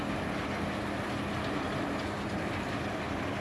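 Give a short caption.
TAGRM M4800 tracked compost turner running as it works through a windrow of mixed waste.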